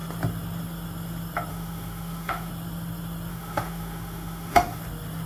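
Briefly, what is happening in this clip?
Spatula knocking and tapping against a frying pan as a pancake is worked: about six separate light clicks.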